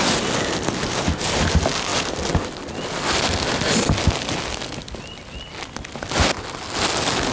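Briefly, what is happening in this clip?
Irregular rustling and crinkling, with scattered crunches and clicks, coming and going in bursts.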